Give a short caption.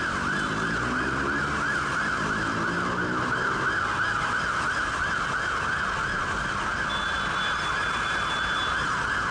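Several emergency-vehicle sirens from a police convoy and fire engines sound at once, their fast warbling tones overlapping.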